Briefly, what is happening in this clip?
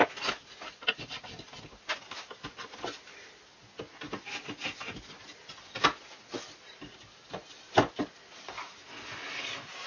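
Steel shafts being pushed into snug holes in wooden pantograph links.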